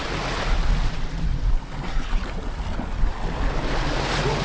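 Sea water washing and splashing along the side of a fishing boat, with wind buffeting the microphone and a steady low engine hum underneath. The water noise swells about half a second in and again near the end.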